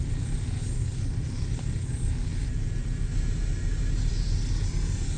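Belt grinder running steadily with a low hum while a 1070 steel sword blade is pressed against the abrasive belt. The grinding hiss swells from about a half to two and a half seconds in and again from about four and a half seconds in.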